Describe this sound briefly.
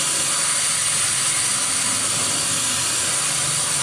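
Compressed air hissing steadily from an air-hose nozzle blown into a motorcycle engine to push out the last of the dirty oil through the drain hole, with a low hum beneath.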